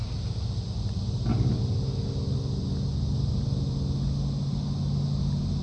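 A steady engine drone: a low hum with a few even overtones, which becomes fuller about one and a half seconds in after a faint short knock.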